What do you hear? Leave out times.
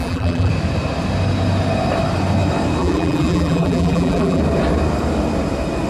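Alstom Citadis 302 articulated tram running past on curved track.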